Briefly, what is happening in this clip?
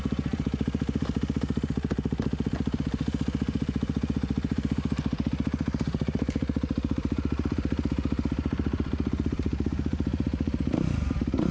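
Dirt bike engine idling steadily.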